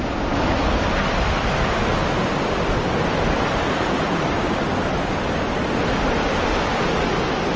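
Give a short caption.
Mountain stream rushing in shallow rapids over broad, flat bedrock slabs: a steady rush of water.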